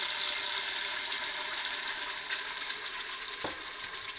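Blended onion, garlic and tomato sofrito hitting hot olive oil in a stainless steel pot: a loud, steady sizzle that eases off gradually. A single knock about three and a half seconds in.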